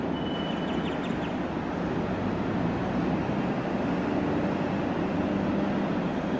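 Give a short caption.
KTM electric multiple unit pulling slowly into the platform: steady running noise.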